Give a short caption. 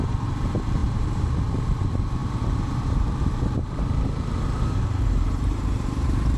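Motorcycle riding along a road: its engine runs under a steady low rumble of wind on the microphone.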